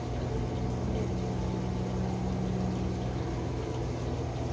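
Steady hum of an aquarium pump with a constant wash of water noise; a second, higher tone runs alongside the hum from about half a second to three seconds in.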